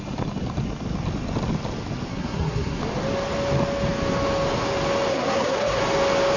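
Cement mixer trucks working: steady heavy-vehicle noise, joined about two and a half seconds in by a steady whine that slides up briefly and then holds its pitch.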